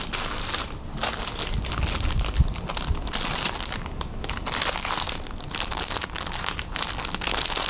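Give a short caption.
Clear plastic bags around squishy toys crinkling as they are picked up and shuffled in a pile, in irregular crackly rustles, some louder than others.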